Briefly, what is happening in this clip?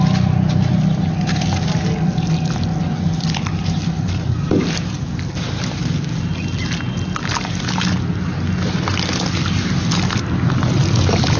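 Crumbly sand-cement lumps being squeezed and broken up by hand under water in a shallow pan, with sloshing, dripping and trickling water and scattered small crackles.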